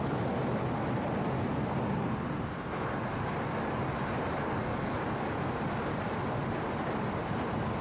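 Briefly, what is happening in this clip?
Siemens electric multiple-unit suburban train passing at speed.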